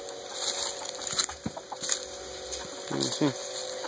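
Scattered light knocks and scrapes as the phone brushes a wooden post and chicken wire, with a short voiced call or grunt about three seconds in.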